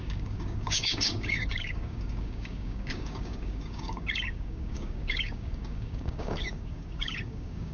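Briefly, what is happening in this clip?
Budgerigars chirping in short, scattered calls.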